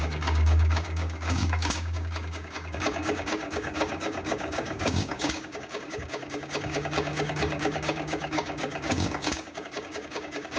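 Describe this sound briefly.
Associated Chore Boy single-cylinder hit-and-miss engine running warm and steady: a rapid mechanical clatter as it coasts through long miss cycles.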